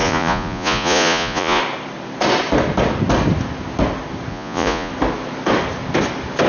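A plastic vehicle trim panel being pressed and knocked by hand onto the body, a series of about fifteen sharp, irregular knocks as its retaining clips are pushed into their holes, over a steady heater-fan hum.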